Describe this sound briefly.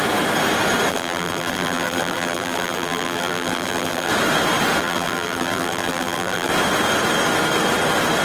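A 3200 mm copy-paper machine running in production: a loud, even, continuous machine noise with a few steady high whines held over it.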